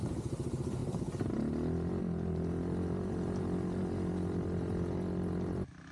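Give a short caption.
Polaris RZR 170's freshly rebuilt single-cylinder four-stroke engine running under load as the small side-by-side is driven, heard close up from on board, its pitch rising and falling with the throttle.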